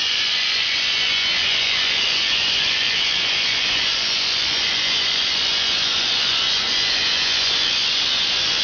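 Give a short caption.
A 4.5-inch, 600-watt angle grinder cutting metal square tubing.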